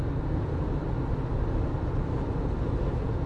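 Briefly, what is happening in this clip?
A car driving at a steady speed: a low, even rumble of engine hum and tyre and road noise.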